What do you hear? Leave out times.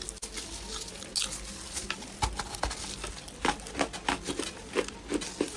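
Close-up biting and chewing of a block of reddish-brown eating clay: repeated crisp crunches and crumbly crackles as pieces break off in the mouth.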